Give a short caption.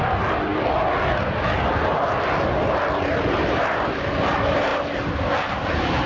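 F-35A Lightning II's single Pratt & Whitney F135 afterburning turbofan running at high power in a display pass.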